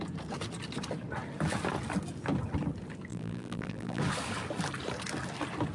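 Knife cutting through a large snapper's pectoral fins, with irregular clicks, scrapes and wet handling of the fish on a wooden cutting board, and a brief rush of noise about four seconds in.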